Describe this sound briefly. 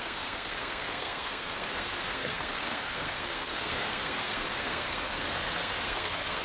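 Shallow rocky stream rushing steadily over stones and a small cascade, an even hiss of running water.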